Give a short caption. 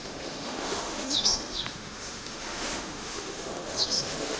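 Ginger domestic cat purring close to the microphone as it is stroked and rubs against a person, the purr swelling and fading slowly. A few short high chirps cut in over it.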